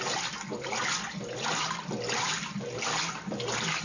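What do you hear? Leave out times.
Consul CWL16AB 16 kg top-load washing machine agitating its rinse water.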